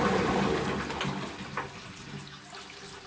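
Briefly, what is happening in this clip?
A high-level cistern flushing into a 1930s Crystal toilet pan.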